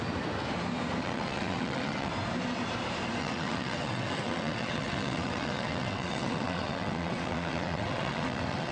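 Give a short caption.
BNSF double-stack container train's well cars rolling past, a loud, steady noise of steel wheels running on the rails.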